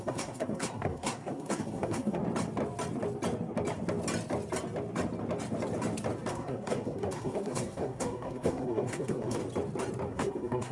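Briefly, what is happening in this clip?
Traditional percussion accompanying a Warba dance.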